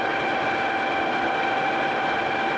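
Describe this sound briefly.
Toolmex TUR-630A engine lathe running with its spindle at 224 RPM: a steady whine from the headstock gearing with the chuck turning.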